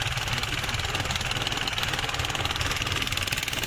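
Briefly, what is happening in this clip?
A fishing boat's engine running steadily, heard from on board while the boat is under way.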